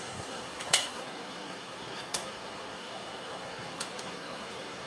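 Steady mechanical hum with a few sharp clicks, the loudest about a second in.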